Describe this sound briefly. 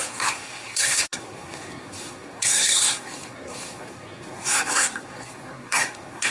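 A spatula scraping and stirring a shredded chicken and vegetable filling around a steel kadai, about seven irregular scrapes, over a faint steady sizzle.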